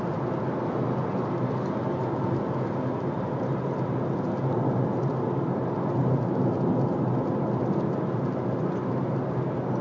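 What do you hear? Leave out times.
Car cruising at motorway speed: steady tyre and road noise with a low engine hum.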